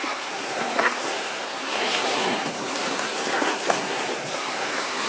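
Small waves breaking and washing up the sand at the shoreline: a steady rush of surf.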